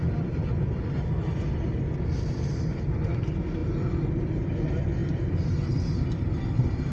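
Steady engine and tyre rumble heard from inside a car's cabin as it drives up a winding mountain road.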